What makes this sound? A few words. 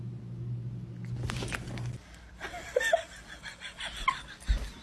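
cat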